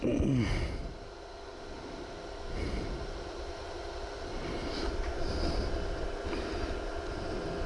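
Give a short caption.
Steady hum and low rumble of a laser welding workstation running idle, with faint clicks as small stainless steel parts are handled.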